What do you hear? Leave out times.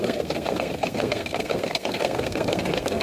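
Continuous rushing and rumbling of wind and movement on a camera carried by a rider on horseback, with the horses' hoofbeats on a dirt trail mixed in.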